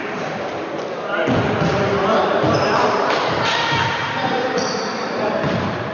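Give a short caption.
Indoor volleyball game in a large echoing gym: repeated thuds of the ball being struck and bouncing on the wooden floor, players' voices calling out throughout, and a few short high sneaker squeaks.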